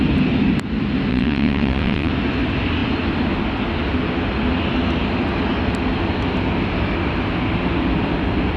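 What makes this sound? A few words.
jet engine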